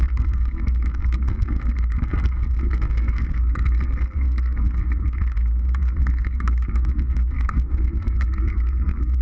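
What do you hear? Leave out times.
Mountain bike ride on a dirt forest trail: a steady low rumble of wind buffeting the microphone and tyres on the ground, with frequent small clicks and knocks from the bike over bumps.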